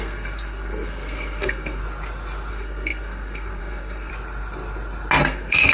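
Kitchenware knocking on an aluminium pressure cooker pot: a few faint taps as chopped coriander is scraped off a plate into the pot, then two loud clatters about half a second apart near the end.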